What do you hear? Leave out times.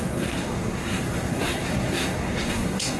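Close-miked eating sounds: a man chewing a mouthful, with wet mouth smacks and scattered sharp clicks, while his fingers mix rice on a steel plate.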